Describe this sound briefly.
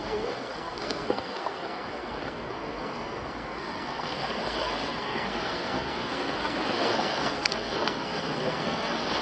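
Calm sea water lapping and sloshing close to the microphone, with a little wind noise.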